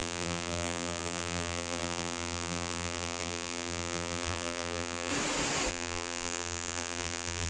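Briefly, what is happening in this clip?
Waterfall: water pouring and splashing over rock, a steady rushing hiss.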